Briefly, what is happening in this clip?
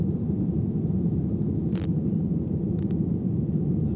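Steady, loud cabin roar of a Ryanair Boeing 737-800 climbing out after takeoff: CFM56 engine noise and airflow heard from a window seat over the wing.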